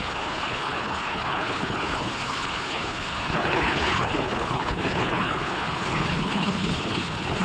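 Steady loud rushing noise of wind buffeting the microphone, with no distinct tone or rhythm.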